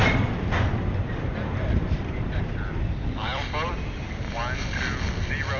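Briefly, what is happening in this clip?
Intermodal container cars of a long freight train rolling past at close range: a steady rumble of steel wheels on the rails.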